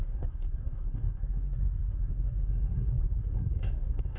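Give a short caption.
Inside a car driving slowly: steady low rumble of road and engine noise in the cabin.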